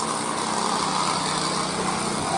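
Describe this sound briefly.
A motor running steadily under an outdoor background hiss.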